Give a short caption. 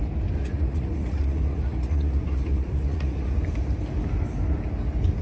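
Steady low engine rumble with a faint even hum above it: a van's engine idling close by.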